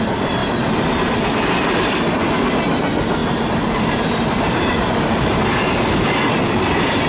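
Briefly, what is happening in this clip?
Empty coal cars of a freight train rolling past close by: a steady, loud noise of steel wheels on rail with a regular repeating clatter from the passing wheel sets.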